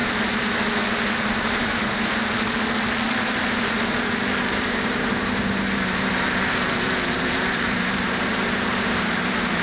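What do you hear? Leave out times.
DJI F450 quadcopter's electric motors and propellers humming steadily in flight, heard from the onboard camera, with wind noise. The pitch drifts slightly up and down as the motors change speed.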